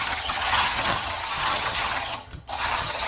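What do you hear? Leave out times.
Small electric motor of a Zoom Tubes remote-control toy car whirring and rattling as the car runs through translucent plastic tube track.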